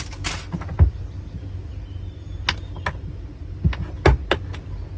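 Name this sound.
knife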